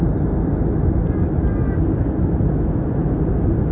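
Steady roar of a jet airliner's engines and rushing air, heard from inside the passenger cabin in flight shortly after takeoff.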